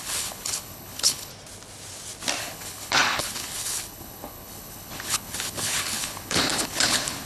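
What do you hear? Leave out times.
Unboxing handling sounds: a cardboard box, paper prints and fabric and plastic packaging being opened, slid and set down on a table. Irregular light knocks and rustles.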